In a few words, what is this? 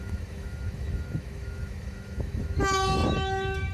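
train horn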